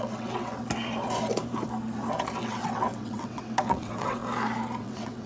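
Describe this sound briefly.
Metal spoon stirring thick besan sheera in a steel pan.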